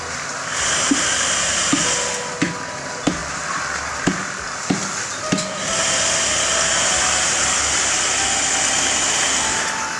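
Drum concrete mixer running with a steady whirring hiss, and seven sharp knocks in its first half, about one every three-quarters of a second.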